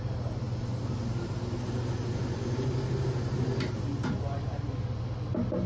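Steady low hum of a machine running, with two sharp clicks about four seconds in and a short clatter near the end as a cup is worked under the dispenser spout.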